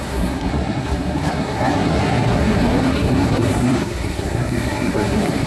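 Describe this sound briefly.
Electric trams running along street track: steel wheels rumbling on the rails and the traction motors whining, their pitch gliding up and down as the trams speed up and slow down. Both a modern low-floor articulated tram and an older Tatra KT4 tram are passing.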